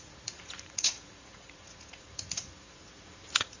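A handful of faint, irregular clicks and taps from computer input during a pause in a recorded lecture.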